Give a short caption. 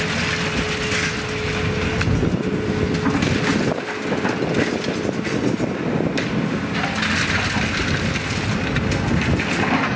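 Terex demolition excavator running, its diesel engine and hydraulics working steadily while its attachment crunches and breaks reinforced concrete. Chunks of concrete crack and tumble onto the rubble pile throughout.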